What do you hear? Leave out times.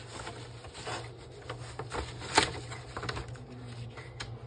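A sheet of printer paper rustling and scraping as it is pushed by hand into the rear paper feed of an opened Epson L3150 inkjet printer. A few short, soft rustles.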